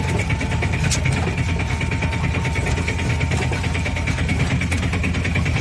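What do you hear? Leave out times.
An engine running steadily: an even low rumble with a fine rapid pulse.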